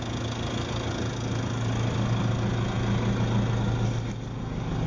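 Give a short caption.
Aircraft towing tug's diesel engine idling steadily.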